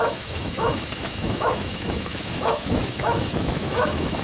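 A dog barking: about six short barks, spaced a little under a second apart, over the steady chirring of crickets.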